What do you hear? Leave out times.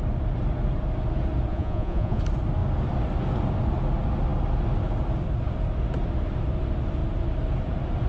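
A car driving at highway speed: steady low road and tyre rumble with a faint steady hum.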